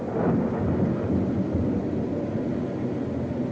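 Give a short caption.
Wind roaring and buffeting the microphone as a dust devil whirls past.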